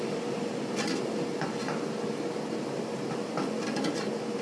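Steady rushing of a gas stove burner heating a pot steamer of bakpao, with steam escaping through the slightly open lid. A few light metallic clicks sound over it, about a second in, again just before two seconds and near the end.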